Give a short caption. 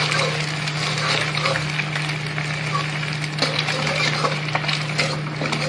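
Egg frying in hot oil in a metal kadai, sizzling and crackling steadily as a fork scrambles it, with sharp ticks and a few louder clicks of the fork against the pan. A steady low hum runs underneath.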